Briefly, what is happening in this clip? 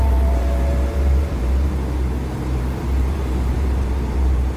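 Diesel multiple-unit express train pulling out of the station past the platform and running away down the line, a steady low rumble of engines and wheels on the rails.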